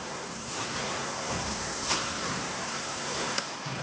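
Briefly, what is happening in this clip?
Automatic carton packing line running: a steady mechanical din from the conveyors and case-handling machinery, broken by sharp clacks and knocks.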